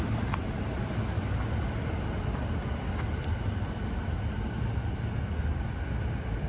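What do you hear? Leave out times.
Steady low rumble of city vehicle noise, with no single event standing out.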